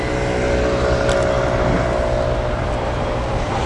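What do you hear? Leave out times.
Night street traffic on wet roads: a steady low rumble with wind on the microphone.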